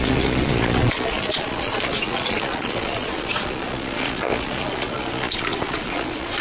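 A low steady hum that cuts off abruptly about half a second in. It gives way to a few faint clicks and taps of spoon and dish handling, and a bite of food near the end.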